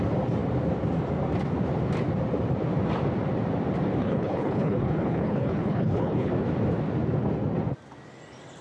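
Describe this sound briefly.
Steady running noise of a moving passenger train heard from inside the carriage, with scattered clicks of the wheels over the rails.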